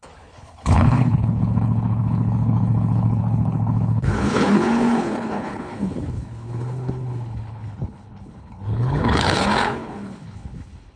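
Ram TRX's supercharged 6.2-litre Hemi V8 starting up about half a second in and running at a steady idle, then revved hard twice, the pitch rising and falling with each surge.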